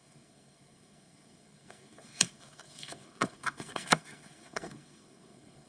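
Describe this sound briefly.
A person voicing the phonics sound /f/.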